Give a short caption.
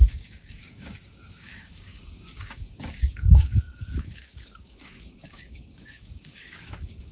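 Hand mixing a wet scone dough in a stainless steel bowl, with soft squelching and a few dull thumps.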